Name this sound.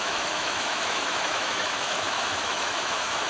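rushing water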